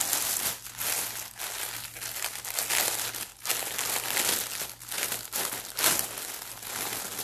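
Crinkly packaging rustling and crackling in quick, irregular bursts as a mail-order package is opened and its contents pulled out.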